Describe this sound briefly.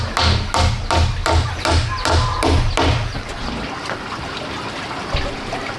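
Hammer driving nails into freshly cut wooden poles.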